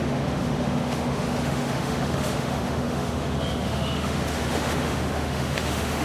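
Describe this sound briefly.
Boat engine running at a steady cruise, a low even drone, with water washing along the hull.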